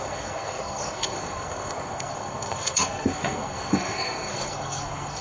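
A few light, sharp clicks, most of them bunched about halfway through: scissors and a strip of stick-on wheel balance weights being handled and cut.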